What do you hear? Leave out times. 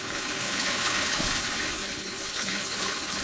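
Vacuum cleaner running with a steady motor whine, sucking up crunchy debris that rattles and clinks through the nozzle and hose. The crackle swells and fades several times.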